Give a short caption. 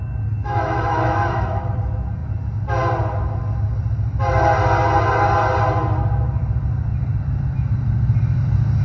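Diesel locomotive horn blowing the grade-crossing signal, long, long, short, long, as the freight train approaches.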